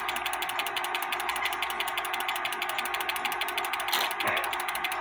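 Regula 701 eight-day cuckoo clock movement running with a fast, even clicking, and a louder clunk or two about four seconds in. The movement is out of adjustment: its stop levers are not stopping the figure, which keeps coming back in and going out again.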